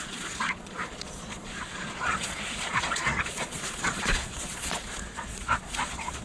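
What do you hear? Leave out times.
A dog stirring close by: small dog sounds mixed with short rustles and crackles of feet on dry leaves and earth, and one sharp snap.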